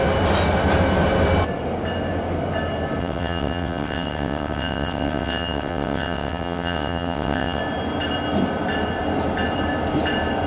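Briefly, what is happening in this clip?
Union Pacific diesel-electric locomotives rolling slowly past at close range: engine rumble with steady metallic wheel squeal and rhythmic clicking of the wheels over the rail joints.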